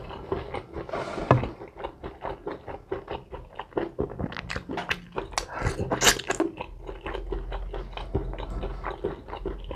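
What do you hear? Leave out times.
A person chewing and smacking food in irregular wet mouthfuls while eating by hand.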